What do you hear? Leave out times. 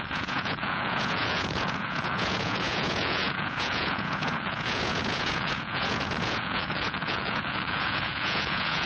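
Loud, distorted rush of wind buffeting the microphone of a camera mounted on a trail bike on the move.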